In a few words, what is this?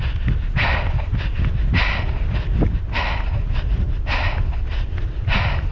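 breathing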